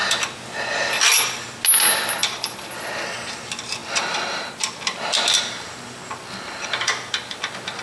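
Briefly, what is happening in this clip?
Hand tools clinking and scraping against metal parts under a tractor.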